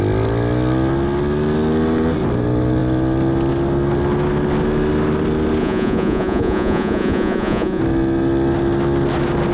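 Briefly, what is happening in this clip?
125 cc single-cylinder dirt bike engine at full throttle.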